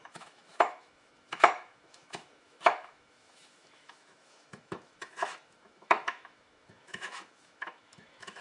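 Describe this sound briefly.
Chef's knife chopping raw butternut squash into strips and cubes on a wooden cutting board. The blade knocks on the board in irregular clusters of strokes.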